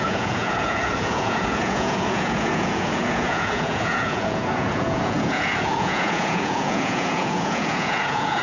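Electric commuter trains passing over a level crossing at close range: a loud, steady rumble and clatter of steel wheels on the rails as the cars go by.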